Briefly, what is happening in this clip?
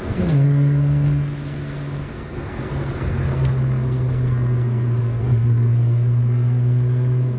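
Hyundai Tiburon's 2.7-litre V6 on its stock exhaust, heard inside the cabin while driving on a winding road.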